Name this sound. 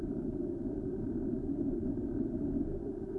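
traffic noise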